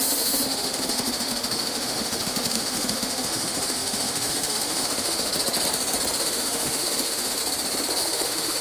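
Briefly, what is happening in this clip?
Gauge 1 live-steam model of DR class 03 locomotive.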